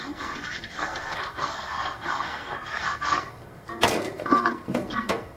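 Steady scrubbing and scraping on the metal parts of a gas barbecue being cleaned, for about three and a half seconds. It is followed by a run of sharp metal clanks and knocks as the grill parts are handled.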